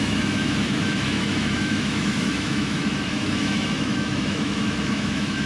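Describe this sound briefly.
Diesel engine of a heavy road-building machine running steadily under load, with a low, even engine pulse and a constant hum.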